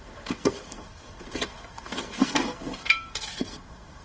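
Knives working leather hides on a wooden workbench: scattered small clicks, scrapes and clinks of blades and tools, with a cluster of knocks around the middle and a short high squeak about three seconds in.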